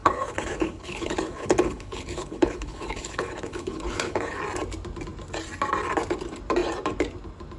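A spoon stirring brown-sugar and coconut-milk syrup in a metal pot, with irregular scrapes and knocks against the pot's sides and bottom. The strokes thin out to a few light clicks near the end.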